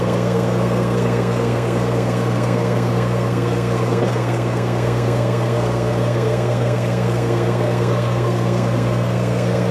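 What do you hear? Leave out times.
Reef aquarium's pump humming with water pouring and trickling through the tank and sump plumbing.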